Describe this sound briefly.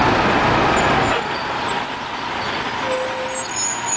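Orion V transit buses with Detroit Diesel Series 50 engines running as they pull away and turn.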